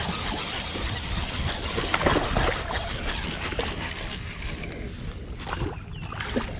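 Steady rumbling wind and water noise on the microphone, with a few sharp clicks and knocks in the second half.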